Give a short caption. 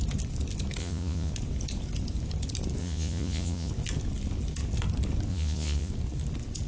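Logs burning in a brick fireplace.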